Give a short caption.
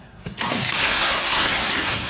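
Cardboard box flaps and inserts being handled, with scattered scrapes and knocks.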